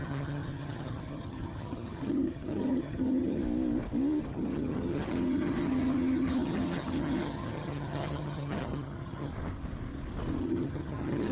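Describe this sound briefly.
KTM dirt bike engine racing around a motocross track, its revs climbing and dropping over and over as the rider throttles on and off through the turns and straights, with wind and rushing noise on the helmet camera.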